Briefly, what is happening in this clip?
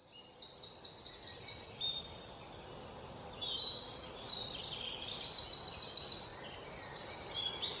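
Several songbirds singing.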